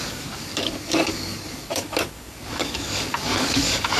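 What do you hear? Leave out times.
Hand tapping of a blind hole with a gun tap.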